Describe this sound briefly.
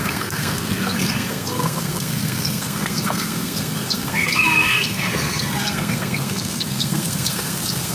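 Chickens clucking over the crackle and sizzle of chicken pieces deep-frying in a wok of hot oil, with sharp pops of spitting oil.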